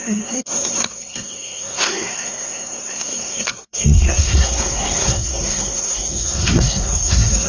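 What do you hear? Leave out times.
Steady chorus of forest insects, a continuous high-pitched buzz.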